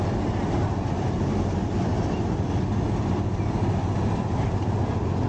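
Banglamark MS-1200 Mudmaster combine harvester running steadily while cutting rice, a constant low engine hum under the even noise of the machinery.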